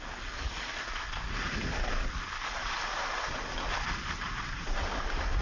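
Skis sliding over groomed snow, a hiss that swells and fades, with wind rumbling on the camera microphone.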